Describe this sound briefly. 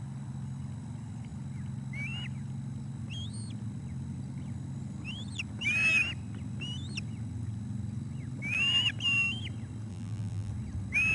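Ospreys on the nest calling during a fish feed.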